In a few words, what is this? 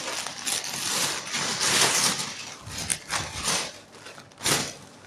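plastic bag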